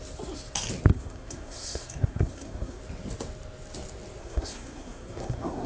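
Two pugs play-wrestling in a wicker dog bed: scuffling on the quilt with short noises from the dogs and a few sharp knocks, the loudest between about a half and two and a half seconds in.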